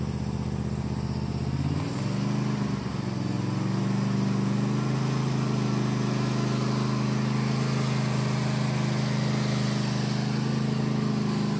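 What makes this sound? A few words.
riding mower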